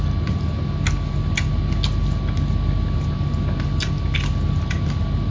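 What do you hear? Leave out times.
Close-up eating sounds of a person eating rice and fried chicken by hand: chewing and soft wet squishes as fingers mix and pick up rice, with scattered small clicks. A steady low hum and a faint constant tone run underneath.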